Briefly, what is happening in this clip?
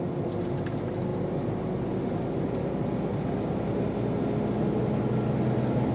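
Inside the cab of a Volvo FH16 660 truck on the move: the big straight-six diesel running over steady road noise, its note drifting up and down.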